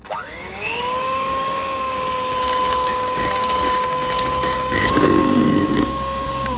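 Electric hand mixer switched on, its motor whine rising to a steady high pitch as the twin beaters whip egg whites with sugar in a stainless steel bowl. There is a brief louder rattle about five seconds in, then the whine falls away as the mixer is switched off near the end.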